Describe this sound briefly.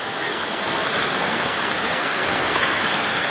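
Fast-flowing stream water rushing and swirling, a steady unbroken rush.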